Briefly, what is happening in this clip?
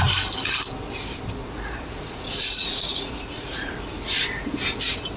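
Cracked maize poured from a small steel dish into a large steel mixing bowl of ground feed.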